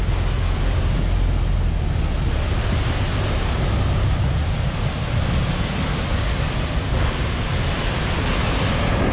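Steady roar of a large waterfall pouring into the sea close by, with a heavy low rumble underneath.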